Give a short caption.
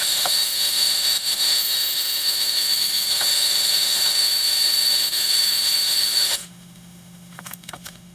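Metal-working lathe running with a steady high whine as it turns a wooden blank.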